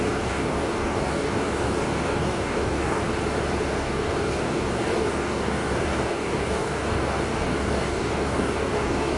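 Steady drone inside the cabin of a NABI 40-SFW transit bus standing at a stop: its Caterpillar C13 diesel idling, blended with the air-conditioning blower.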